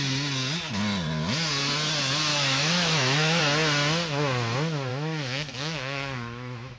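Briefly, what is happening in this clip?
Suzuki RM250 two-stroke dirt bike engine revving hard, its pitch rising and falling with the throttle.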